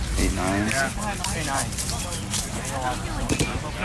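Sharp smacks of a roundnet ball being hit and bouncing off the net: one about one and a half seconds in and a quick pair about three and a half seconds in, with players' voices in the background.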